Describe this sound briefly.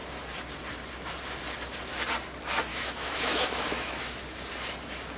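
Paper towel rubbing and rustling as it wipes thinned, oozing grease off a grease gun's head, with the nylon work jacket brushing along.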